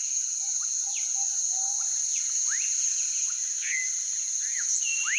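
Wetland ambience: a steady high-pitched insect drone with many short bird chirps and whistles, some rising and some falling.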